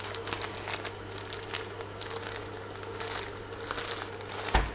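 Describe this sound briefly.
Plastic spaghetti packet crinkling and rustling as it is handled and opened, in a run of short crackles.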